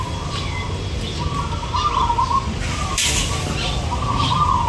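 Birds chirping in repeated short warbling bursts, with a single sharp click about three seconds in.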